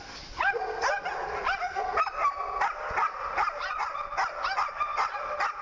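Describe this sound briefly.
A pack of dogs barking and yipping nonstop, many high-pitched barks overlapping.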